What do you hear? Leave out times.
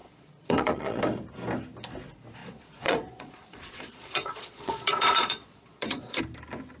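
Wood lathe running.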